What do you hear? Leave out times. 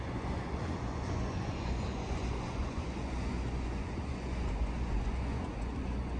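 Steady city road traffic passing on the bridge: a continuous rumble and hiss of engines and tyres.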